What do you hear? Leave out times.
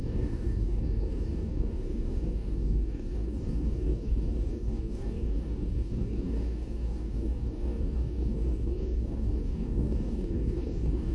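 Boeing 737-800 cabin noise during the takeoff roll: its CFM56-7B engines at takeoff power make a loud, steady low rumble. A faint steady high whine runs over it.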